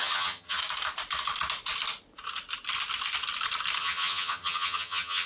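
Fast typing on an XPG Summoner mechanical keyboard with Cherry MX Blue switches: a dense run of loud, clicky keystrokes, with two short pauses, one under a second in and one just after two seconds.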